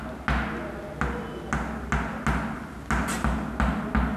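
Writing on a board: about a dozen sharp, irregularly spaced taps, each followed by a short scratch.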